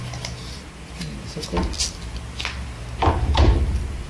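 Cardboard box and packaging insert being handled as a USB Wi-Fi adapter and its antenna are pulled out: several short clicks and scrapes, the loudest just after three seconds in, over a low steady hum.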